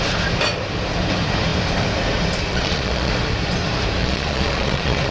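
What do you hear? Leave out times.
A freight train's covered hopper cars roll past at close range, their steel wheels running loudly and steadily over the rails, with a few sharp clanks.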